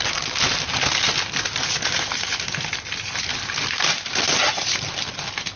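Clear plastic bags holding plastic model-kit parts runners crinkling as they are handled and lifted out of the box, with one sharper, louder crackle about four seconds in.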